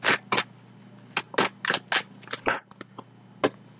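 Tarot cards being shuffled and handled as a card is drawn: about ten short, crisp card swishes and snaps at irregular intervals.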